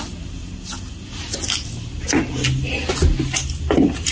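Soft footsteps in flat slide sandals, stepping from a rug onto a wooden floor, with two clearer taps about two and four seconds in and faint rustling between.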